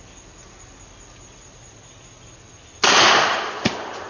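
A single .45 ACP shot from a 1917 Smith & Wesson revolver about three seconds in, loud and sharp, ringing out for most of a second. A faint sharp tick follows just before the end. Insects chirp steadily throughout.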